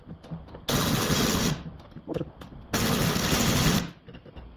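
Impact wrench hammering in two bursts of about a second each, unwinding a rusty front suspension ball joint while the joint is held with a bar from below.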